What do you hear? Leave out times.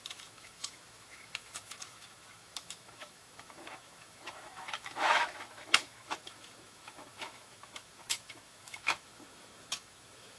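Irregular plastic clicks, taps and short scrapes from hands handling an opened VHS cassette shell and its tape reels, coming in scattered clusters.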